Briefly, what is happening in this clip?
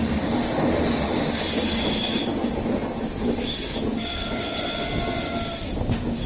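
Passenger train running, heard from an open carriage window: a steady rumble and rattle of the wheels on the track, with short high wheel squeals here and there.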